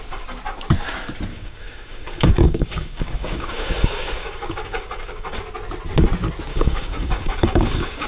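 Dog panting close to the microphone, with a few loud knocks and scrapes, the loudest about two and six seconds in.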